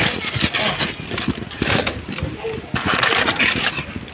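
Small fire of dry twigs and dead leaves crackling around a green bamboo cooking tube, with irregular small snaps and pops.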